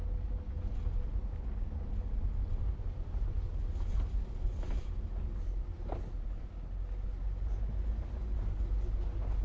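A 2009 Nissan Altima Hybrid driving over a dirt and gravel track covered in leaves: a steady low rumble of tyres and body, with a few short knocks and crunches from stones and bumps, the sharpest about six seconds in.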